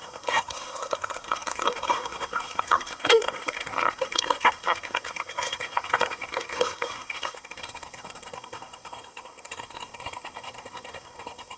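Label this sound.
motorcycle engine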